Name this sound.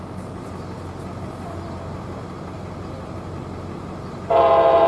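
train horn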